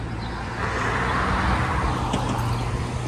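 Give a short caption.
Outdoor street ambience.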